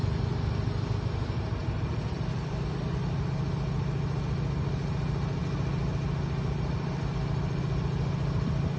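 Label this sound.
diesel locomotive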